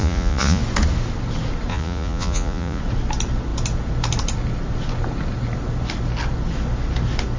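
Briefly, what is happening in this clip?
Computer keyboard and mouse clicks, a dozen or so short, irregularly spaced clicks, as a filename is typed and the file is saved. A faint, low, steady hum lies underneath.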